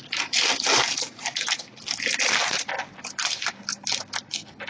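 Shiny foil wrapper of a 2008-09 Upper Deck SPx hockey card pack crinkling and tearing as it is opened by hand, in a run of irregular crackles that are loudest about halfway through.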